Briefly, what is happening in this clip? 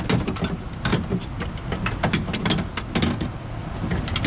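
2005 Mazda MPV power window regulator and motor knocking and rattling against the door's sheet metal as it is worked out through the inner door panel: irregular clanks and clicks over a steady low background hum.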